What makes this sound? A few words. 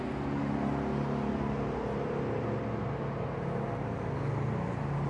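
traffic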